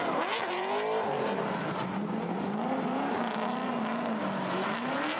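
Two V8-powered Nissan drift cars running in tandem, their engines revving up and down in pitch over the hiss of tyres sliding sideways.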